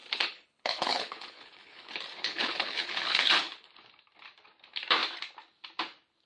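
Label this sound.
plastic packaging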